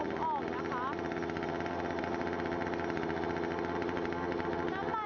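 Kanto KT-CS1700 chainsaw's small two-stroke engine running steadily without cutting, an even buzzing drone.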